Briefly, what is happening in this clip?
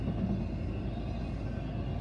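Double-stack intermodal freight train rolling past at close range: steady rumble of wheels on rail.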